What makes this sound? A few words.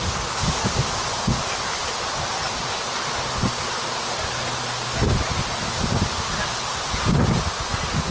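wind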